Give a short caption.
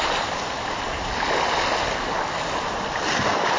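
Sea surf washing in and out.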